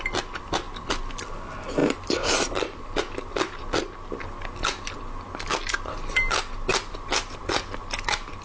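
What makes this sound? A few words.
chewing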